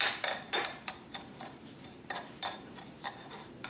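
Metal spoon scraping and clicking against a small ceramic saucer while stirring baking soda and olive oil into a paste: irregular clicks about three a second, fainter for a moment in the middle.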